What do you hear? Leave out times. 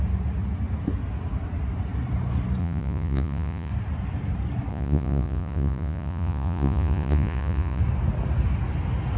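Vehicle engine idling: a steady low hum.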